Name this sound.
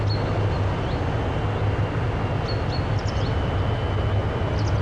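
ship engine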